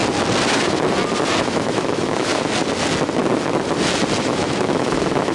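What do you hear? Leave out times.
Dense fireworks barrage: many crackles and bangs merge into one loud continuous rumble.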